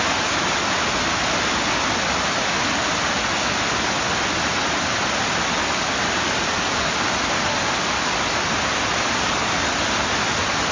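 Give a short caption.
Steady rush of a shallow, rocky mountain stream flowing over stones.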